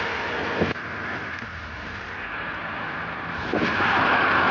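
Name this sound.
jet airliner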